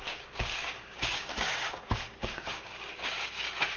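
A crumpled paper towel pressed and rubbed over a freshly glued journal page, smoothing it down, giving soft rustling strokes with a few light taps.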